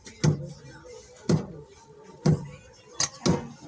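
Bench-mounted hand snap-button press clacking as its lever is pulled down, about once a second, four times, setting metal snap fasteners on cloth. Each stroke is a sharp metal clack with a short low ring.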